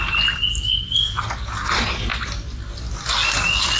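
Stiff swamp grass leaves crackling and scraping along a small plank boat as it pushes through them, in several short crunchy bursts. A high call of a few short notes stepping upward sounds twice behind it.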